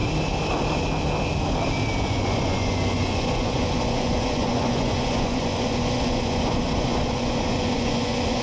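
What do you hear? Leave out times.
Motorcycle engine running at a steady cruising speed over a constant rushing noise.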